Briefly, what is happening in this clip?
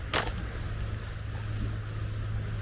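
Steady low mechanical hum over a faint outdoor hiss.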